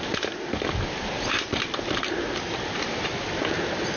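Irregular metal clinks and knocks as the parts of a home-built charcoal gas generator, a Caterpillar air filter housing, are fitted together by hand. Most of the knocks fall in the first two seconds, with fewer after.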